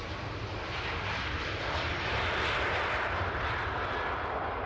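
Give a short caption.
Jet engines of a Boeing 747-400F freighter as it rolls past on the runway.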